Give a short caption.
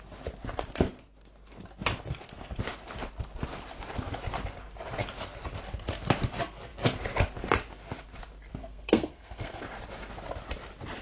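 A cardboard parcel box being opened by hand: cardboard scraping and rustling and tape tearing as the flaps are pulled back, with irregular knocks and handling sounds.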